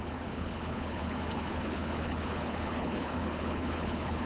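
Steady airliner flight-deck noise in flight: an even rush of airflow and air-conditioning hiss over a constant low hum.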